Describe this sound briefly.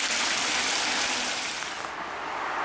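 Water pouring and splashing down a stacked-stone fountain.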